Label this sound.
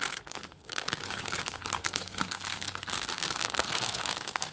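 plastic packaging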